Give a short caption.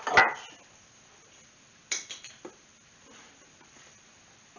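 Kitchen clatter of containers and utensils being handled.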